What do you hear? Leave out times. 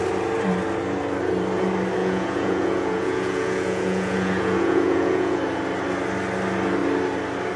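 Hoover Total Home Pet upright vacuum running steadily, its brushroll turning on a freshly fitted belt as it picks up cat litter from carpet.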